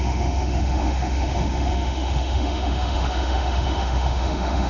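Combine harvester's diesel engine running steadily with a deep, even hum, its unloading auger pouring grain.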